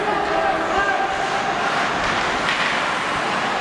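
Steady ice hockey arena ambience: a low, even murmur of the crowd during play.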